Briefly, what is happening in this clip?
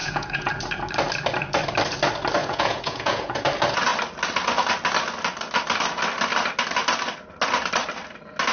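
Glass marbles rolling and clattering down a wooden marble run and into plastic toy trucks: a dense rattle of rapid clicks over a rolling hum.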